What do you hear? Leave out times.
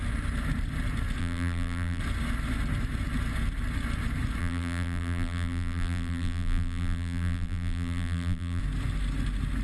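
A RIB powerboat's engine running steadily at speed, heard with heavy wind rush and spray on the microphone.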